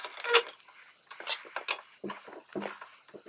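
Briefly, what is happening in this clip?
Pliers gripping and bending a thin laser-welded steel sheet clamped in a bench vise: a run of irregular metallic clinks and scraping rasps.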